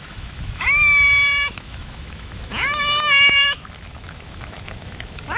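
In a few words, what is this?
cat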